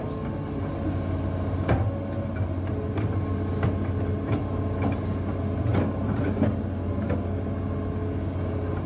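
Hitachi Zaxis 210-5G excavator's diesel engine running steadily under working load as the machine swings and reaches out its boom. A series of sharp metallic knocks comes about every two-thirds of a second from about one and a half seconds in until near the end.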